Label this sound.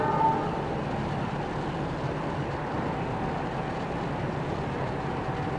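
train horn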